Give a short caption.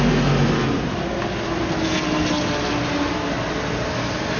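Steady drone of several engines whose pitches drift slowly up and down, typical of race cars running on a circuit.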